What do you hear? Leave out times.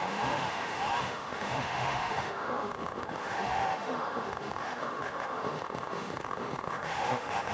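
Two-stroke chainsaw fitted with a new chain, ripping lengthwise through an ironwood (ulin) log at full throttle, its engine pitch wavering up and down under load.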